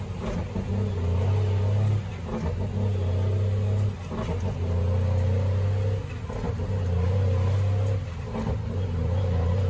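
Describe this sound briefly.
Cummins M11 Select Plus diesel pulling the Freightliner FLD, heard from inside the cab.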